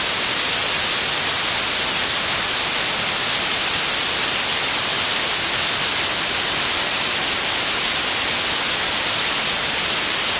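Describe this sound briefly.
Blue noise: a steady, unchanging hiss that grows stronger toward the treble, so it sounds bright and thin with almost no bass.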